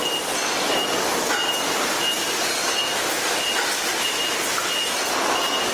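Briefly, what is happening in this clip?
Juice production line machinery running steadily, with a dense run of light clicks.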